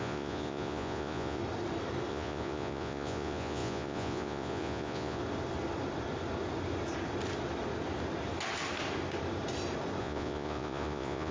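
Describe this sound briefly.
Steady roar of a glassblowing hot shop's gas-fired furnace and glory hole, with a low hum underneath.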